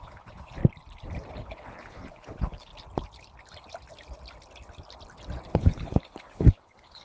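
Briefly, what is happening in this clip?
Small woodland brook trickling and pouring over fallen leaves and twigs in shallow water. Occasional sharp clicks and bouts of low rumble run through it.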